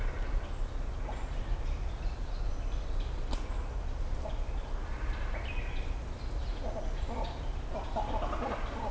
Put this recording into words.
Great Cormorants (カワウ) nesting high in trees along Yasugawa (river) in Rittō City, Shiga Prefecture, Japan. We can also hear great egrets nesting nearby, as well other birds and some human activity. This recording was made with a Sony PCM-M10 recorder and a pair of small omnidirectional mics tied to a tree. Post-processing with Audacity on Fedora Linux included only trimming and fade-in/fade-out (no compression or EQ).